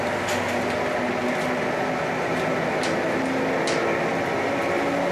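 Running noise inside a moving public-transport passenger vehicle: a steady rumble with motor hum that shifts in pitch, and light clicks and rattles every second or so.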